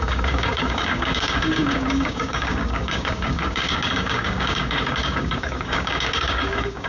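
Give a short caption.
Wooden treadle spinning wheel running while yarn is plied: a steady rattle of fine clicks from the turning drive wheel, treadle and whirling flyer.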